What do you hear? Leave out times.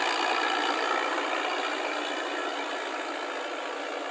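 Tractor engine running under load while its rear rotary tiller churns through a flooded rice paddy.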